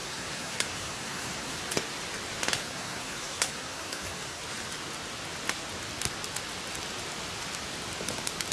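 Wood campfire burning with a steady hiss, broken by sharp crackles and pops at irregular intervals; the loudest pop comes near the end.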